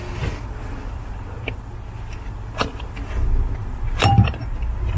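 Plastic alignment clips clicking as they are fitted onto an aluminum pedal cover by hand: three sharp clicks, the loudest about four seconds in with a brief ring, over a low steady rumble.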